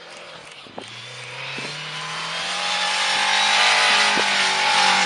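Rally car engine running hard as the car slides through snow and passes close by, its note rising slightly and growing louder towards the end, with a hiss of tyres and thrown snow.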